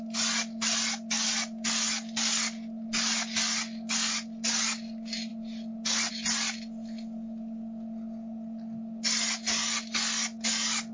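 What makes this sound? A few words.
spray paint can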